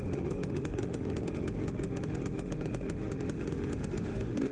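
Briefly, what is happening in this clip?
A vehicle engine running hard under load.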